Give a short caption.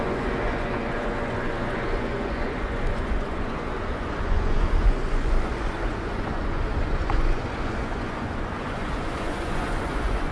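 City street traffic.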